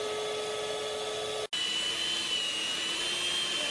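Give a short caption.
Dash DCSM250BK compact stand mixer's electric motor running with a steady whine.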